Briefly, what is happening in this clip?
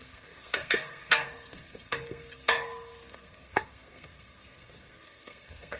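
Butter melting and sizzling in a stainless steel pot while it is stirred, with a high hiss throughout. The stirring spoon knocks against the pot many times, each knock leaving a short metallic ring.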